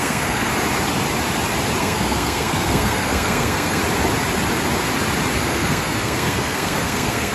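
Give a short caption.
Steep, large-flow waterfall about 90 m high cascading over rock: a steady, loud rush of falling water.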